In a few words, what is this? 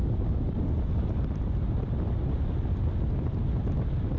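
wind noise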